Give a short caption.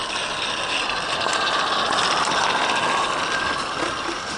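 Model train on a 16mm-scale garden railway running past.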